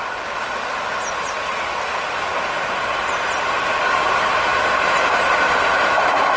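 Indian Railways WAP-4 electric locomotive approaching along the platform, its steady mechanical whine growing louder throughout, with wheel and rail rattle joining in near the end.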